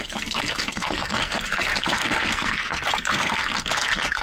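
Water poured from a plastic bottle into a plastic pigeon drinker, splashing and bubbling steadily as it fills.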